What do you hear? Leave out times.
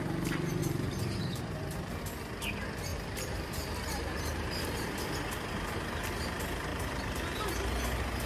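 Busy outdoor market ambience: indistinct voices over a steady low rumble of passing vehicles.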